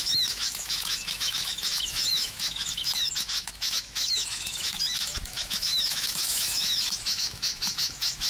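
Small birds chirping continuously in quick, high repeated notes, with scattered sharp clicks mixed in.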